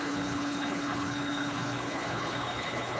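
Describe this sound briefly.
A 1981 Hoover Concept One Power Drive upright vacuum cleaner (model U3103) running steadily with a motor hum and a high whine. Its sound shifts a few times as it is worked over carpet.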